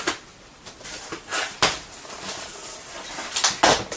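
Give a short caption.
Cardboard shipping box being opened by hand: scattered crackles, scrapes and knocks from its flaps and packing tape.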